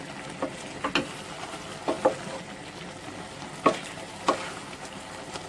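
Wooden spoon stirring sliced mushrooms in a stainless steel pot, with a few short knocks and scrapes of the spoon against the pot, over a faint steady sizzle as the mushrooms simmer in their own released juice.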